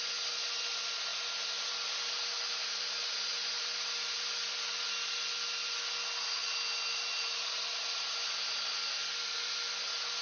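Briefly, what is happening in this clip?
Electric angle grinder running steadily and grinding metal: a constant motor whine over a harsh grinding hiss.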